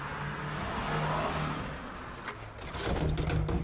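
High-pressure sewer-jetting hose being pulled off the jetter's drum reel by hand: a rubbing rustle that turns into louder clattering and scraping about three seconds in. A steady low engine hum runs underneath.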